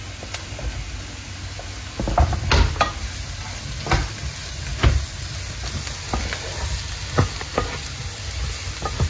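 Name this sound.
hiss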